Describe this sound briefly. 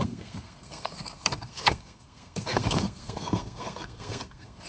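Irregular small clicks, taps and rustles of a hand working among wiring, plastic trim and a rubber duct under a pickup truck's dashboard.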